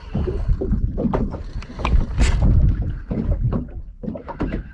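Irregular knocks and clatters of gear and handling on a small fishing boat, with one louder knock about two and a half seconds in, over a low rumble of wind on the microphone.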